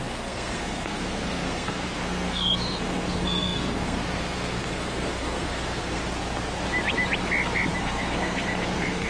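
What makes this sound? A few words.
bird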